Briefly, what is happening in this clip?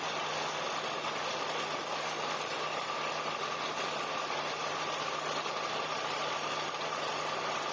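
Borewell drilling rig running loud and steady, an even engine drone with a constant whine on top.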